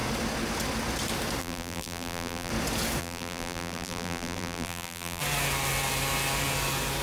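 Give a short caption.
Bucket truck's engine running with a steady hum.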